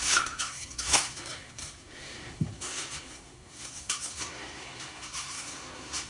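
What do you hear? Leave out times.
Cardboard toilet-paper tubes and paper being handled, rustling and scraping in a quick run of short scratchy strokes, with a few small knocks.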